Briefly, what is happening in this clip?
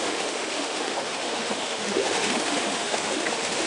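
Fast-flowing river rushing over shallow rapids: a steady wash of water that swells and eases a little.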